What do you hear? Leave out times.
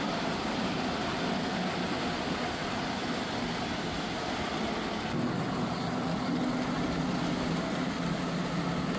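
Postwar Lionel O-gauge electric trains running on three-rail tubular steel track: a steady whir and rumble of motors and metal wheels, the hum shifting slightly in pitch as the trains pass.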